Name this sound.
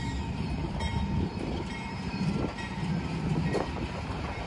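freight train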